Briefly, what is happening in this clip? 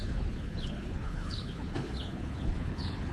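A motor vehicle going by.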